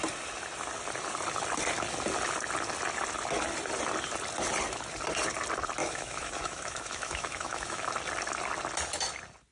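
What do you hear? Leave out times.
Pot of broth with dough dumplings boiling on the stove.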